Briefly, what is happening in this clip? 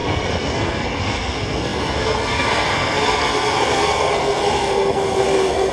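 Boeing 747-400 airliner's jet engines during the landing rollout on the runway.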